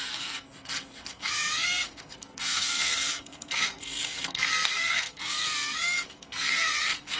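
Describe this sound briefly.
Lego Mindstorms NXT servo motors and gear trains whirring in a rapid series of short stop-start bursts, each with a wavering whine, as the robot's arms flip, rotate and turn a Rubik's Cube.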